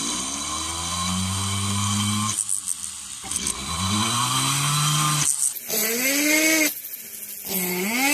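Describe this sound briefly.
Hand-held rotary tool with a small bit drilling small holes into the aluminium wall of a Piaggio Ciao crankcase, to give the filler something to grip.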